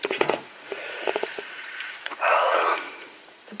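Fleece blanket rustling and brushing close to the microphone as it is pulled up around the shoulders, with a louder swish a little past halfway.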